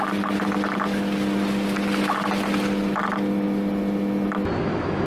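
Handling noise: several short bursts of rustling clicks as gloved hands work over a person's hand, over a steady electrical hum that cuts off abruptly about four and a half seconds in.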